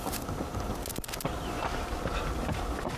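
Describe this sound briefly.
Trail runners' footsteps on a rocky mountain path.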